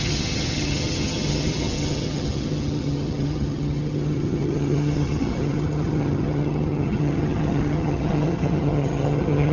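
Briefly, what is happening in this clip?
Paris Métro MF 77 train heard from inside the passenger car as it runs.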